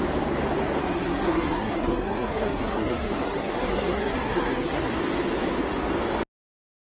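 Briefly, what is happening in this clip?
Boeing 747-400 freighter's four jet engines on a crosswind landing approach.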